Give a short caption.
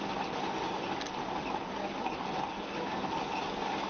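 Packaging-line machinery running steadily: continuous band sealers and conveyor belts giving a constant mechanical whir, with scattered light clicks.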